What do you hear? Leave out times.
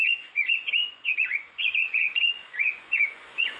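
Red-billed leiothrix (Pekin robin) singing vigorously: long runs of quick, high warbled notes rising and falling.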